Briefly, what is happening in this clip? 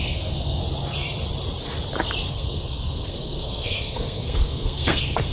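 Steady high hiss of an insect chorus in summer woods, with scattered short clicks and crunches of footsteps on a dirt trail now and then.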